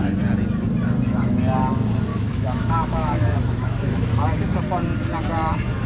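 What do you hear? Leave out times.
Busy street-market ambience: a steady low rumble of motor traffic under indistinct chatter of people talking.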